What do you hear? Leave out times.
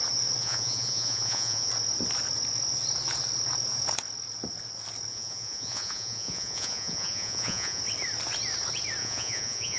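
Insects trilling in one steady, high-pitched drone, with short falling chirps coming and going over it.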